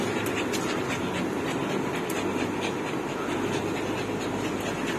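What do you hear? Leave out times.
An American bully and a small Pomeranian tussling on their chains: quiet dog sounds over a steady low rustle, with a few faint clicks scattered through.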